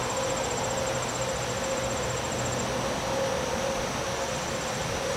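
Crickets trilling faintly, high-pitched and fast-pulsed, in runs that break off about two and a half seconds in and start again about four and a half seconds in, over a steady low hiss. No thunder.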